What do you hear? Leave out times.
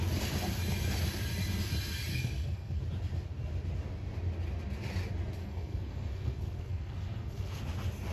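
Coal cars of a freight train rolling past: a steady low rumble with wheels clacking over rail joints.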